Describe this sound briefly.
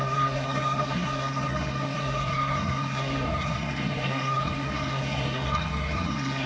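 Skid steer engine running at a steady speed, heard close up from the machine itself, with a steady high whine above it.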